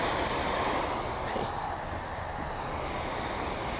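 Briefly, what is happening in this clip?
Water spraying from a garden hose's spray nozzle onto a lawn: a steady hiss that swells and eases slowly.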